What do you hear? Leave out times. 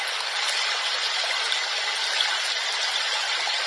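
Waterfall: a steady, unbroken rush of falling water, bright and hissy with little deep rumble.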